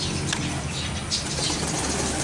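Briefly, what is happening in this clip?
Feathers rustling and wings flapping as a domestic tom turkey treads a hen during mating, over a steady low hum.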